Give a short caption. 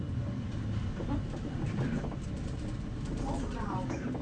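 Cabin sound of a MAN Lion's City CNG city bus on the move: a steady low rumble of engine and road, with scattered interior rattles and clicks.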